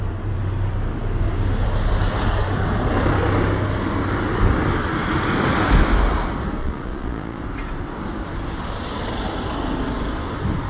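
Road traffic: cars passing along the street, swelling loudest about two and six seconds in, then quieter toward the end.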